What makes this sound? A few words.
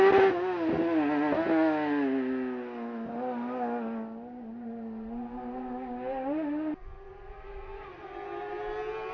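race car engine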